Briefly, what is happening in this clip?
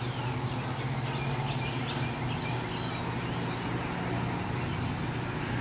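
Birds chirping repeatedly over a steady low hum.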